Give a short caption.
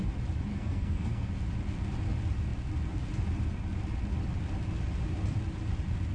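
Steady low rumble of an Intercity train running on the rails, heard from inside the driver's cab, with a few faint clicks.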